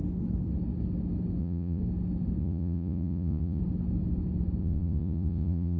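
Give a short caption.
Steady airflow and engine rumble inside the cabin of an Airbus A320-214 airliner, with a constant low hum running through it.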